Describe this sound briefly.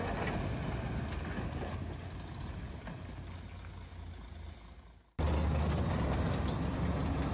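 Heavy diesel engines of Komatsu bulldozers and dump trucks running steadily, with several louder noisy stretches on top.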